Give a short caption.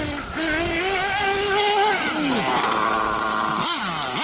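Nitro RC buggy engine revving in a high pitch, its note rising and falling again and again with the throttle as the buggy climbs a steep dirt slope.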